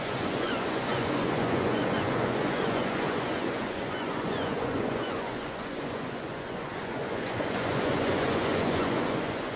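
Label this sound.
pig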